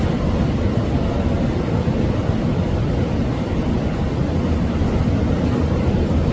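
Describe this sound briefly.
Steady low background rumble and hiss with no distinct events.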